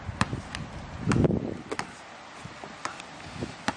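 Basketball bouncing on concrete as it is dribbled slowly by hand: a handful of unevenly spaced thuds, the loudest about one and a half seconds in.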